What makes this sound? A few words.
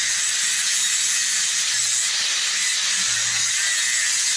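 angle grinder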